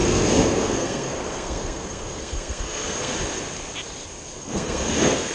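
Surf breaking and washing up a sandy beach, swelling once at the start and again about four and a half seconds in, with wind on the microphone.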